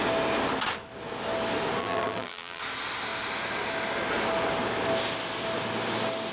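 Seibu 2000-series electric commuter train starting off and rolling out along the platform. A sharp click comes about half a second in, and a steady hiss of running noise begins about two and a half seconds in.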